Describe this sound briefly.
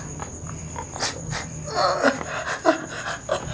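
A man gasping and groaning in pain, with several short, strained breaths, some ending in brief falling moans.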